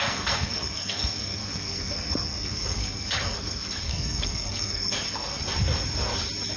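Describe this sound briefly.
A steady, high-pitched insect trill, with a few faint clicks and taps scattered through it.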